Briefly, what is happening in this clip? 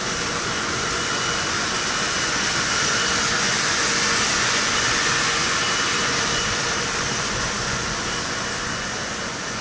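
Steady machinery noise of a copper tube production line.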